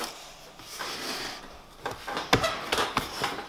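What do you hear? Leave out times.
Hands kneading a rich yeast dough for paska in a bowl: irregular soft slaps and rubbing.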